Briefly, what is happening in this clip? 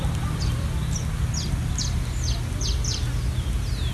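Small birds chirping faintly outdoors: scattered short high chirps and quick falling whistles, with a low steady rumble underneath.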